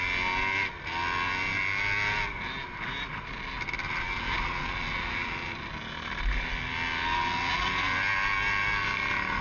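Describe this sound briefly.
Honda CRF250X dirt bike's four-stroke single-cylinder engine revving up and down as it is ridden through the gears, heard from an onboard camera with wind rushing over the microphone.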